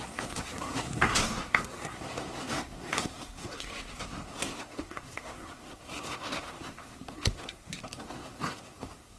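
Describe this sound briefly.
Irregular small clicks and taps of a hot glue gun and foam board being handled while a glue bead is run along a seam.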